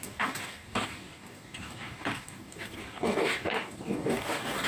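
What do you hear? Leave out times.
Metal slotted skimmer scraping and knocking against a wok as frying krupuk crackers are turned and lifted out of the oil.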